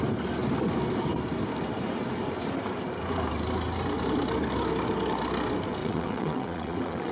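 Willys Jeep driving on a forest dirt track, heard from inside its open cab: the engine runs steadily under a constant rattling and clattering of the body and running gear over the rough ground.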